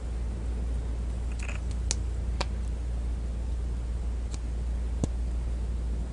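Plastic LEGO Technic parts clicking as they are handled and pressed together: about six short, sharp clicks spread out, the loudest about two seconds in, over a steady low hum.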